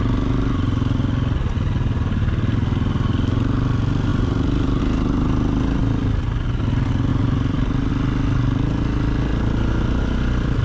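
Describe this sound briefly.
Dirt bike engine running at low revs, the revs rising and easing off in spells.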